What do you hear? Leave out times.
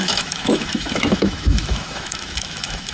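Handling noise in a bass boat while a hooked bass is reeled in: scattered light clicks and a few dull low thumps.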